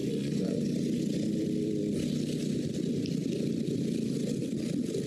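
Yamaha Jupiter Z motorcycle's small single-cylinder four-stroke engine running steadily while the bike is ridden along the road.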